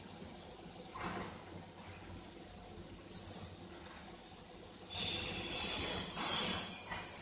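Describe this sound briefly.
CO2 laser engraving machine cutting cardboard: a steady low hum with several bursts of high-pitched whining hiss.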